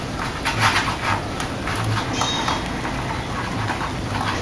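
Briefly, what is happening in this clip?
Soft rustling and many small irregular clicks from a newborn rabbit kit suckling at a doe's belly, with fingers moving in the fur to hold it in place.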